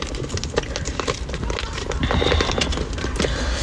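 A small plastic seasoning packet crinkling and crackling in the hands, with many scattered light clicks, as its powder is shaken out.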